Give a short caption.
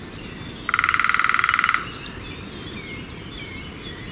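Woodpecker drumming.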